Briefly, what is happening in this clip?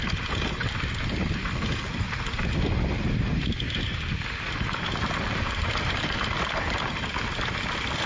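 Steady rumble and rattling of a ride over a rough, bumpy trail, with jolts that come and go.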